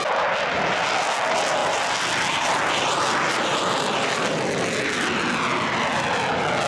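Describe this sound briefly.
Military jet aircraft flying past at an air show, a loud steady engine rush whose tone sweeps down and back up as it passes.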